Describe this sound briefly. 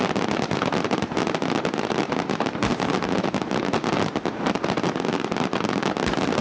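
Fireworks in a dense barrage.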